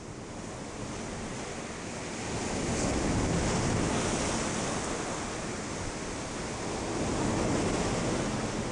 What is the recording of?
Soundscapes > Nature
250815 150205 PH Strong waves at Masasa beach binaural
Strong waves at Masasa Beach (binaural, please use headset for 3D effects). I made this binaural recording during a windy and wavy day, on a beautiful sand beach called Masasa beach, located in the south of Tingloy island, in Batangas province, Philippines. Hopefully, I found a nice place sheltered from the wind, ideal to record theses strong and big waves ! Recorded in August 2025 with a Zoom H5studio and Ohrwurm 3D binaural microphones. Fade in/out and high pass filter at 60Hz -6dB/oct applied in Audacity. (If you want to use this sound as a mono audio file, you may have to delete one channel to avoid phase issues).
ambience, atmosphere, beach, big, binaural, coast, crashing, field-recording, island, ocean, Philippines, sand, sea, seaside, shore, soundscape, splash, splashing, strong, surf, surfing, tingloy, water, waves